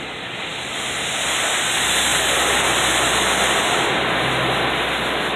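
Automatic car wash equipment heard from inside the car's cabin: a steady rushing noise that swells about a second in and then eases slightly.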